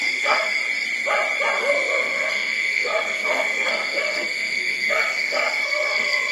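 Young puppies whining and yipping, short high cries coming a few at a time about every second.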